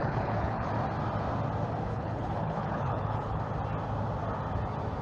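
Steady low engine hum under an even hiss, with no sudden events.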